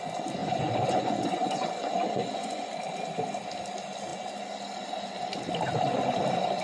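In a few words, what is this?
scuba bubbles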